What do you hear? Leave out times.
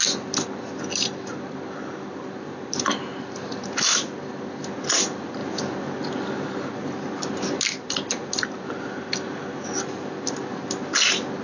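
Close-up mouth sounds of a man eating snail curry and rice by hand: irregular wet smacks and clicks of chewing and lips, a few longer sucking sounds among them, over a steady low hum.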